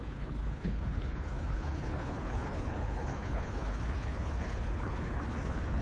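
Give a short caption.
Wind rushing over the microphone of a moving bicycle, mixed with the sound of car traffic on the road alongside.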